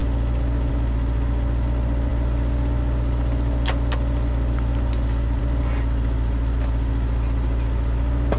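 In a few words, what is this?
engine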